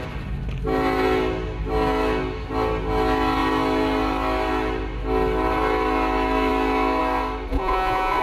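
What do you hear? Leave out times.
Ferromex SD70ACe locomotive's air horn sounding several notes at once in long blasts with brief breaks, as the freight approaches the grade crossing. The low rumble of the moving train runs underneath.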